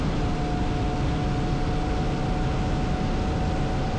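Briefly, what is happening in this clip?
Honda CRF1000L Africa Twin's parallel-twin engine running at a steady cruising speed, with steady wind and road noise.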